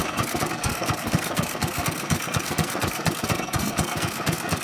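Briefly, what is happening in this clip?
Sekiya Nōki BEST single-cylinder stationary oil engine running steadily, its exhaust beating out a regular rhythm as the flywheel turns.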